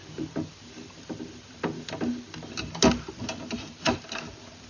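Scattered light clicks and taps of plastic three-wire sensor cables being handled and plugged into the ports of a VEX robot brain, with one sharper click about three seconds in.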